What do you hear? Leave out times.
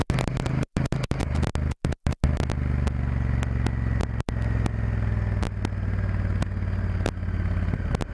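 Honda Varadero XL1000's V-twin engine running on the road, its pitch rising and falling several times with throttle and gear changes.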